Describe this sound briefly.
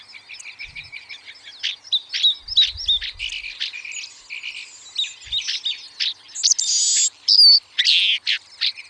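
A flock of small dark birds calling: many short, overlapping chirps and whistles.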